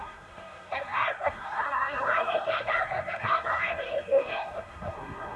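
Young children's voices shouting and calling out without clear words as they play, high-pitched and overlapping, from about a second in until nearly five seconds.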